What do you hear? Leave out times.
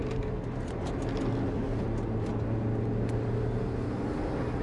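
Turbocharged Toyota MR-S's 1.8-litre four-cylinder engine heard from inside the cabin under hard track driving, over wind and tyre noise. The engine note holds, climbs and sags with throttle and speed.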